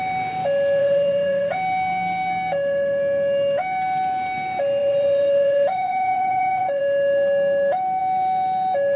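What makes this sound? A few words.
level crossing alarm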